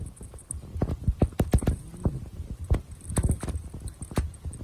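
Wet slaps and splashes from hands grabbing at fish in a shallow muddy puddle, coming as irregular knocks several times a second.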